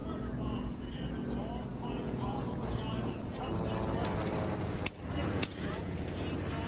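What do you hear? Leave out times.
Propeller warplane's piston engine droning steadily as it makes a low pass.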